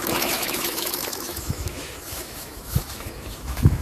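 Water from a pool's solar-heating return pipe trickling and pouring into the pool surface, fading after the first second or so. Two brief low thumps near the end.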